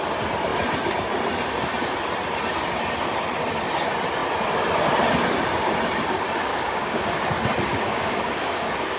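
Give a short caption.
Shatabdi Express LHB coaches passing close on the adjacent track, heard from the open door of a standing train.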